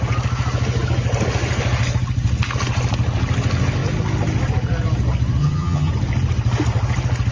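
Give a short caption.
A steady low engine drone with a fast pulsing throb runs throughout, over water splashing and sloshing as an elephant rolls and bathes in a pool.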